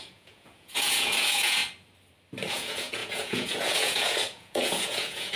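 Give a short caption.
A spoon stirring and scraping a dry mix of flour, sugar and salt in a plastic basin, in several spells with short pauses between them.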